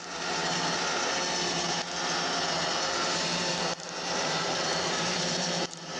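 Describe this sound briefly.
A few light clicks.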